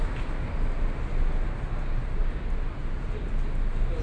Minquan E. Rd., Taipei City - Traffic Sound
Night walk in the road, Traffic Sound
Please turn up the volume
Binaural recordings, Zoom H4n+ Soundman OKM II